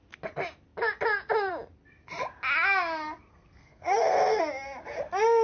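A toddler boy's high-pitched laughing and squealing, starting about half a second in as a few short bursts, then longer cries that rise and fall in pitch.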